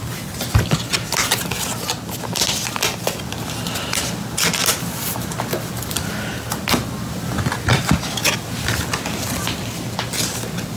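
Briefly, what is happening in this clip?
Trading cards being handled with scattered light clicks and flicks.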